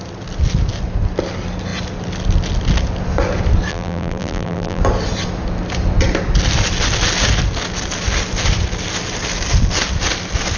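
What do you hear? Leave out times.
Plastic piping bag being handled and filled with whipped cream: crinkling and rustling of the bag with scattered clicks and knocks.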